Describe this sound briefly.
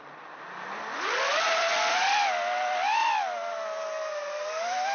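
Brushless motors and propellers of an iFlight Nazgul5 5-inch FPV quadcopter whining as it flies freestyle, heard from on board. The pitch rises and falls with the throttle.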